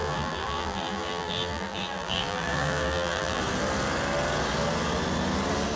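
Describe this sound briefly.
A procession of Vespa scooters, mostly vintage two-stroke models, riding up a steep climb one after another. Several small engines overlap, each rising and falling in pitch as it comes up and passes.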